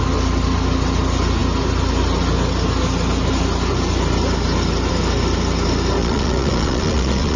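Petrol engine of an engine-driven high-pressure sewer jetter (350 bar, 34 litres a minute) running steadily.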